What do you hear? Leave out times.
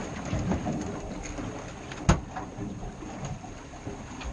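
Steady wind and water noise aboard a small fishing boat out at sea.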